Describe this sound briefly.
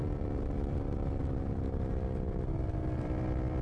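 Yamaha R15 V3's 155 cc single-cylinder engine running through a LeoVince GP Corsa carbon short exhaust while riding at speed. The engine note holds steady.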